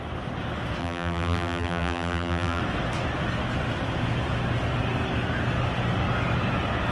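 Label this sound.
vehicle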